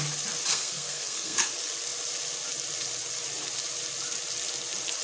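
Onion, tomato and garlic-ginger-chilli masala frying in oil in a metal cooking pot: a steady sizzle, with a couple of faint clicks about a half and one and a half seconds in.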